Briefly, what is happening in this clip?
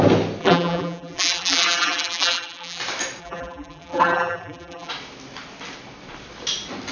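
A cardboard shipping box being cut open with a blade: irregular scraping and tearing strokes through the cardboard, with some knocks against the box.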